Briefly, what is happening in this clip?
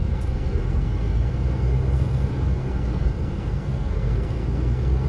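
Truck's diesel engine heard from inside the cab as the lorry pulls away from a standstill and gets under way.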